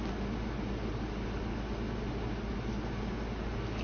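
Steady low hum and hiss of background room noise, with no distinct sound event.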